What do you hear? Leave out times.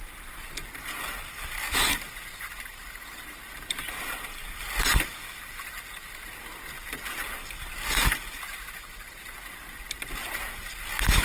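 Rowing boat under way at a steady, low stroke rate.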